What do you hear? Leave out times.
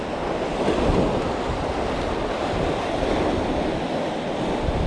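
Sea waves surging and breaking against a rocky shoreline.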